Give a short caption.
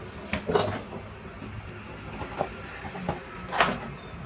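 Irregular clicks, knocks and light clatter of plastic and metal fan parts being handled and fitted as an orbit fan's cover and wire guard are put back on. A few of the knocks are sharper and louder than the rest.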